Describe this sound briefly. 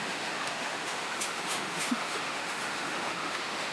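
Creek water running over a shallow, stony bed, a steady even rush, with a few sharp clicks scattered through.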